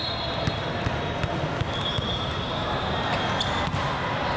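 Volleyball play in a gym: scattered sharp hits and thumps of the ball and players over a steady murmur of voices.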